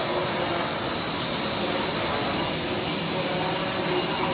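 ABS plastic pelletizing line running: a steady, even wash of machinery noise with a thin high whine held throughout.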